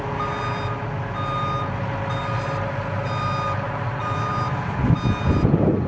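New Holland CR combine harvester's reversing alarm beeping about once a second, each beep about half a second long, over the steady running of its engine. A rougher rumble swells briefly about four and a half seconds in.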